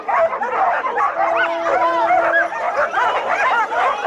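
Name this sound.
dogs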